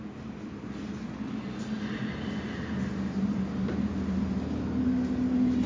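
A steady low mechanical hum that slowly grows louder.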